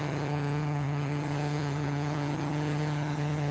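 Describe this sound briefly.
Dodge Ram pickup's Cummins diesel engine running hard at full load while it pulls a sled.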